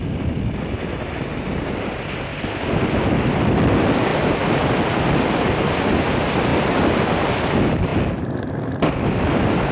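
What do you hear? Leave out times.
Wind rushing over the microphone of a camera on a moving motorcycle, with the bike's engine and road noise running underneath.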